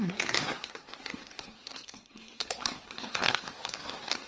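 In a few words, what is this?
snack bag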